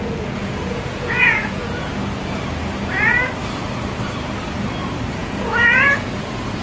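Snow Bengal cat meowing three times, about two seconds apart; the last meow is the loudest and longest.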